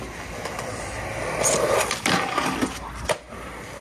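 Skateboard wheels rolling over smooth concrete, a steady rumble that swells as the board picks up speed, with a few sharp clacks along the way.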